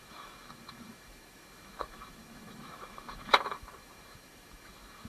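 Camera handling noise: scattered faint clicks and small knocks, the loudest a sharp knock about three and a half seconds in.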